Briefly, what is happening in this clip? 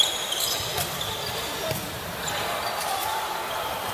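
Indoor volleyball play in a large, echoing sports hall.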